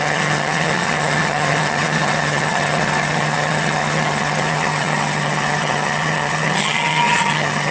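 Kenwood stand mixer running steadily, its beater churning cream in a steel bowl, with a constant motor hum. About seven seconds in comes a short, high call that rises and then falls in pitch.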